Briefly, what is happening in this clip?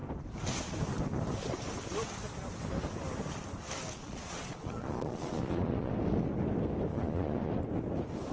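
Wind buffeting the microphone over water rushing along a sailboat's hull under way.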